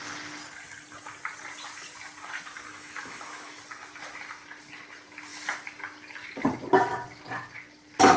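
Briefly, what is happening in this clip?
Crushed ginger sizzling in hot oil in a steel karahi, being fried until its raw taste is cooked off.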